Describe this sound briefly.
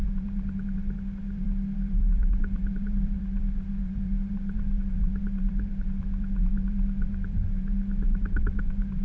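Steady drone inside an Airbus A320 cockpit as it taxis: a constant low hum with an uneven rumble beneath it.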